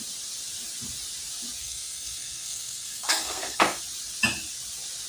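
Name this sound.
gas stove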